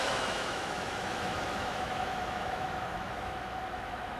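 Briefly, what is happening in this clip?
Electric trains running on a high-speed line.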